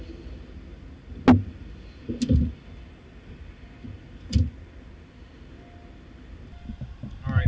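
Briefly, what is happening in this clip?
Sharp plastic clicks and knocks from the dashboard center-channel speaker and its trim being handled and lifted out: three single knocks spread out, the first the loudest.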